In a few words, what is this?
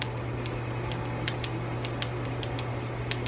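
phone typing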